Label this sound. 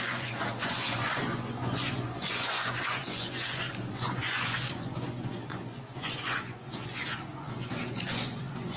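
dry leaves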